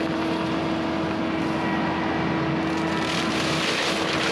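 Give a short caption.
Prinoth M450s-1600 skid steer mulcher at work: the carrier's engine and the spinning mulcher drum give a steady drone with a constant hum, and several stretches of crackling and snapping come as the teeth grind through brush and wood.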